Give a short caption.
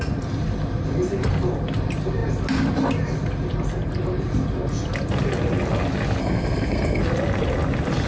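A pan of chicken stew simmering and bubbling while metal tongs stir it, clinking against the pan a few times.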